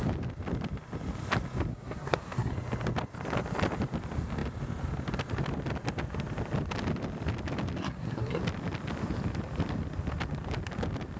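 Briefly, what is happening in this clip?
Wind buffeting the microphone on a moving Yamaha motorcycle, with the engine running steadily underneath.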